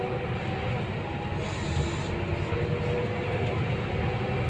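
Interior of a Scania K320UB city bus under way: steady engine and road noise with a faint whine riding over it.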